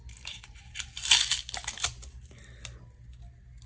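Fingernails picking at and tearing the wrapping on a roll of washi tape: small crinkles and clicks, with a louder stretch of crinkling and tearing about a second in that lasts about a second.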